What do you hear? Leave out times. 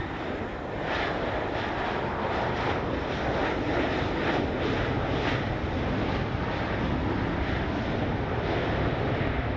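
Boeing 737-700's CFM56-7B jet engines roaring as the airliner rolls out just after touchdown.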